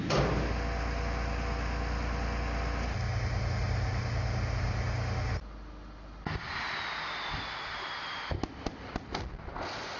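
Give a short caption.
Roar and rumble of Sarmat strategic missile launches from a silo, in a string of edited clips whose sound changes abruptly several times.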